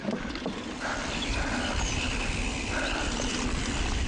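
Giant Trance 3 mountain bike rolling over a wooden plank boardwalk, its tyres knocking on the boards a few times early on. It then runs onto a dirt trail, where a steady low rumble of tyres and bike rattle takes over.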